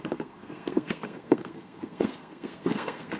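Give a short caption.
Irregular soft taps and scratches on a cardboard shoebox.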